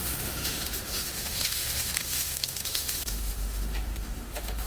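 Sorghum hotteok dough frying in oil on a flat griddle, a steady sizzle over a low rumble, with a few small clicks.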